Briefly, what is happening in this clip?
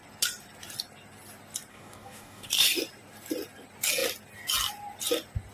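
Close-up eating sounds: a metal spoon clinking lightly against a glass bowl.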